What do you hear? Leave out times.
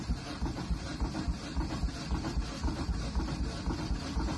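25 hp George White steam traction engine working against a Baker fan at 95 psi.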